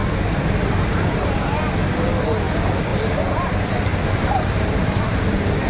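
Steady low drone of a river car ferry's engines, with a crowd of passengers talking in the background.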